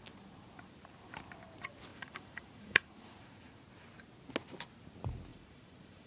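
Small plastic LEGO bricks clicking and snapping as pieces are pressed together by hand, a run of light clicks and then one sharp snap about three seconds in. A few more clicks follow, and a soft low thump a little after five seconds.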